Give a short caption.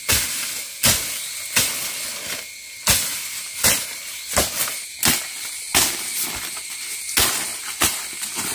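Machete chopping.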